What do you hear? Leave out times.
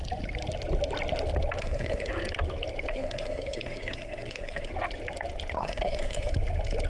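Underwater sound picked up by a submerged camera in the sea: a steady muffled rumble of water with scattered faint clicks.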